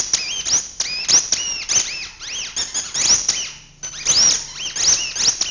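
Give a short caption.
A dog chewing a squeaky Kong ball, the squeaker sounding in rapid, high-pitched squeals one after another.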